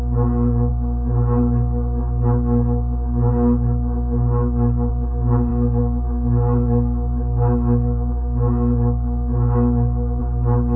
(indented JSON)
{
  "title": "South River City, Austin, TX, USA - Jardine's Ceiling Fan",
  "date": "2015-09-20 01:45:00",
  "description": "Recorded with a pair of JrF c-series contact mics and a Marantz PMD661",
  "latitude": "30.25",
  "longitude": "-97.74",
  "altitude": "169",
  "timezone": "America/Chicago"
}